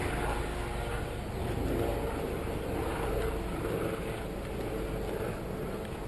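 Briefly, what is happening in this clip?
Steady low rumble of distant road traffic.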